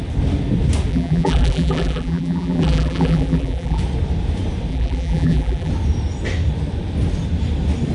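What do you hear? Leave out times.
Bombardier M5000 tram running along the line, heard from inside the passenger car: a steady low rumble of wheels on rails.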